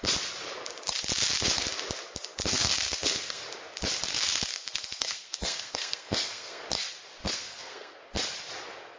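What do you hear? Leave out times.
Svea "Gold Bar" firework cake firing its barrage.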